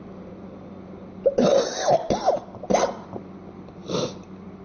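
A man coughing and clearing his throat in three bursts: a longer one about one and a half seconds in, then two shorter, fainter ones.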